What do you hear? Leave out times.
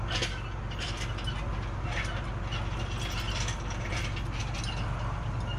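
John Deere excavator's diesel engine idling steadily, heard from inside the cab, with several sharp clicks over it.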